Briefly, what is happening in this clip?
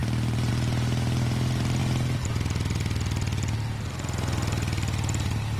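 Kawasaki W800 Street's air-cooled parallel-twin engine running while riding. Its note shifts and briefly breaks several times, over a steady rushing noise.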